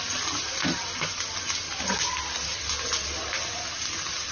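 Diced onions and capsicum frying in a little hot oil in a nonstick pan: a faint steady sizzle with scattered crackles and pops.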